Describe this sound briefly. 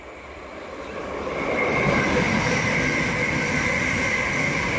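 Thameslink Class 700 electric multiple unit passing through a station at speed.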